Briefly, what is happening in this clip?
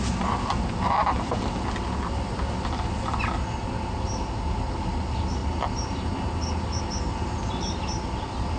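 Honey bees from an opened winter cluster giving a faint, steady hum.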